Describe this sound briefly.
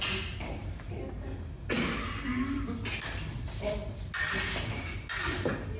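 Fencing blades striking each other in several sharp metallic clinks.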